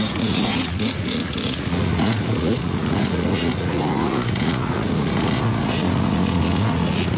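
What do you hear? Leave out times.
Several small two-stroke junior motocross bikes running together, their engines idling and revving up and down in overlapping pitches.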